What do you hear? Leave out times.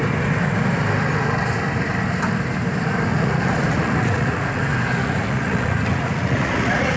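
Street market ambience: a steady low rumble of motorbike traffic passing.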